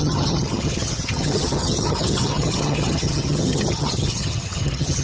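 Spinning fishing reel being wound in against a hooked fish, with a few faint ticks, under steady wind noise on the microphone.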